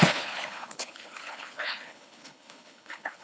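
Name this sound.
shoe handling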